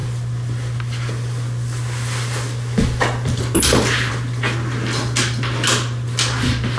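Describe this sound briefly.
Footsteps and knocks as someone pulls on sheepskin boots and steps about on a hard floor: a string of thumps.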